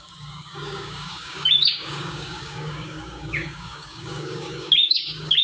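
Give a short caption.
Prenjak tamu (olive-backed tailorbird) calling with short, sharp chirps.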